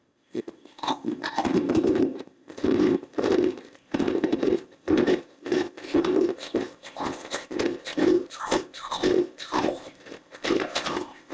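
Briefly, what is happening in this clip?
Hard clear ice cubes being bitten and chewed in the mouth.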